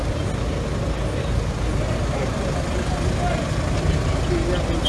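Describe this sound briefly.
Nissan Kicks SUV's engine running with a steady low rumble, under the murmur of voices nearby.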